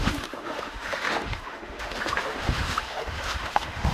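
Shallow stream water splashing and sloshing irregularly as people wade through it and work it with their hands, with low thumps of wind on the microphone.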